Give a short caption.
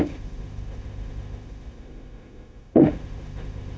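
A few dull knocks and thumps in a small room.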